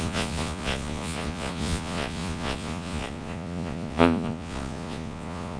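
Marker pen writing on a whiteboard: a run of short stroke sounds and taps as characters are drawn, with one louder knock about four seconds in.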